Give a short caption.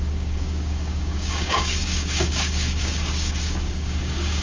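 Soft cloth rubbing over a wooden radio cabinet in irregular strokes, buffing off a coat of beeswax-and-orange-oil wax.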